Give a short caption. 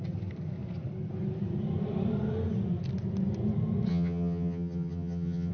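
A steady low rumble like distant road traffic.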